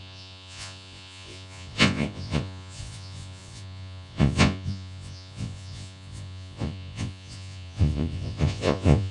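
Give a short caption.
Groceries being put away: cans, cartons and plastic tubs set down on a table and on fridge shelves, a string of separate clunks and knocks.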